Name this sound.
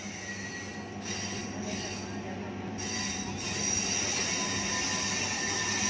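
freight train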